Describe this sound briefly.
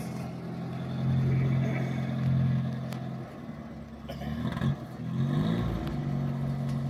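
Willys Jeep engine running steadily while its rear-mounted hydraulic backhoe digs.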